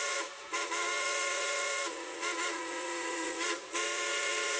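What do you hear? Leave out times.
Dollywood Express narrow-gauge steam locomotive's whistle blown long and loud, a chord of several notes held for most of the time and broken off briefly a few times, over a hiss of steam.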